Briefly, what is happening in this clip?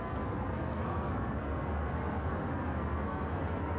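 Steady outdoor rumble of engines under a constant hiss.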